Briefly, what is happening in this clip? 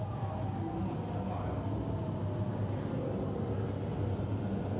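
Hanoi Metro Line 2A electric train pulling out of a station, heard from inside the car: steady running noise and hum.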